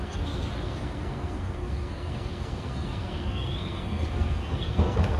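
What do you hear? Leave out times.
Outdoor ambience: a steady low hum of distant traffic, with faint, brief bird chirps a few times.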